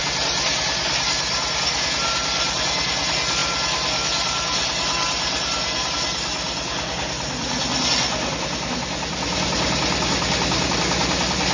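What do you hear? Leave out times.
Homemade band sawmill running steadily as its blade rips lengthwise through a teak slab.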